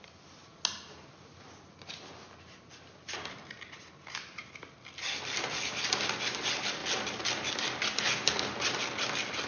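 A sharp click about half a second in, then from about four and a half seconds in sandpaper rubbed back and forth in rapid scratchy strokes over the end of a Teflon welding-wire liner for about six seconds, thinning it so it fits. The rubbing stops suddenly.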